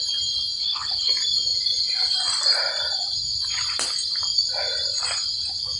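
Steady high-pitched drone of forest insects, with irregular rustling and crunching of footsteps through dry bamboo leaf litter and a single sharp click about three and a half seconds in.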